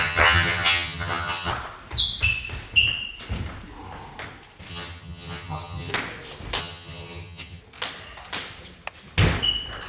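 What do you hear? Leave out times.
Table tennis rallies: a celluloid ball clicking off the table and the rubber bats in quick back-and-forth runs, with pauses between points and echo from the hall.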